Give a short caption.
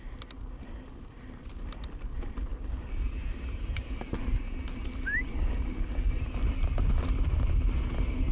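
Mountain bike rolling along a dirt singletrack trail: tyre noise and a steady wind rumble on the camera microphone.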